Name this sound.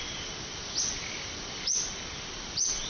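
birds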